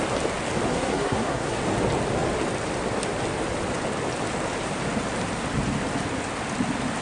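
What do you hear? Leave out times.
Steady rain falling.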